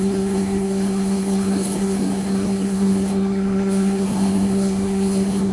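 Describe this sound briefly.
Air spray gun hissing in bursts as it sprays wood finish, over a steady motor hum.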